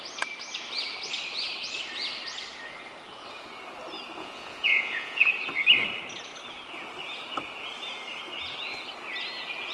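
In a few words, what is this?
bird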